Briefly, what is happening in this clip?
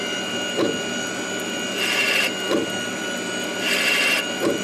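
CNC lathe machining a TD04 turbo compressor housing: a steady spindle whine with fixed high tones.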